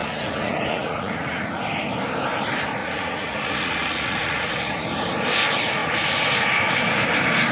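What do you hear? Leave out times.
Electric ducted-fan RC jet flying at high power: a steady, loud rushing whine.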